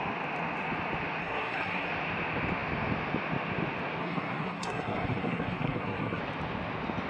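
Distant Boeing 737-800's CFM56 jet engines heard as a steady rushing noise as it touches down and rolls out, swelling a little midway.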